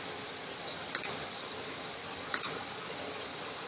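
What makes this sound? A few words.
computer mouse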